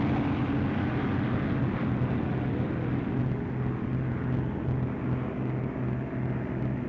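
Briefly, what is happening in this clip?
Twin Bristol Mercury radial engines of a low-flying Bristol Blenheim bomber, loud and steady.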